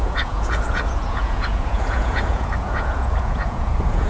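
A small flock of white domestic ducks quacking quietly, short calls coming two or three a second.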